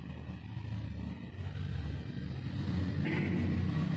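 A low, steady rumble, with a brief louder noise near the end.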